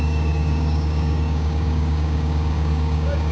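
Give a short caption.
Diesel engine of a mini excavator or the dump truck carrying it idling steadily.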